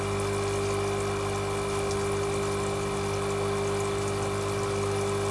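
Aquarium aerator running in a fry tank: a steady electric hum with water bubbling and trickling under it.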